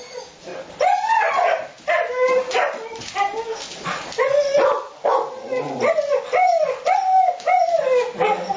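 A dog vocalizing in a string of short pitched calls, each rising and falling in pitch. The calls come faster and closer together in the second half.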